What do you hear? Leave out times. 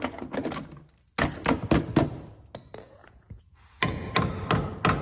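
Claw hammer striking the rusted steel frame rail of a 1980 Toyota pickup over and over to test for rot. First comes a quick flurry of blows.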